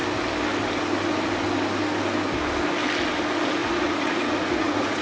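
Potato slices and pepper strips frying in plenty of hot sunflower oil in a non-stick pan: a steady sizzle.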